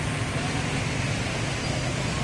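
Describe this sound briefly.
Steady traffic noise from cars and motorcycles driving slowly through floodwater, a constant low engine hum under the wash of tyres through water.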